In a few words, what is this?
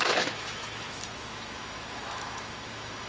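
putty knife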